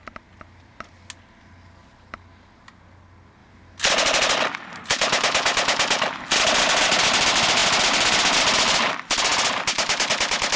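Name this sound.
machine gun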